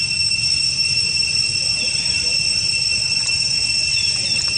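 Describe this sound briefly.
Steady, high-pitched drone of insects in the forest, unbroken throughout, with brief chirps now and then over a low rumble.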